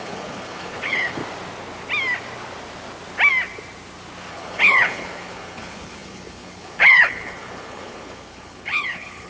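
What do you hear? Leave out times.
An animal calling again and again.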